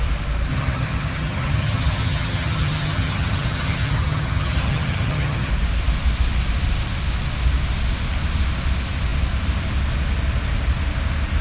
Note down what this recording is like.
Outside the airport, Fountain, Traffic Sound